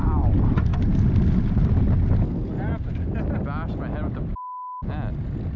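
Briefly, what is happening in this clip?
Strong wind buffeting the microphone in an open boat on choppy water, a dense low rumble throughout, with muffled voices in places.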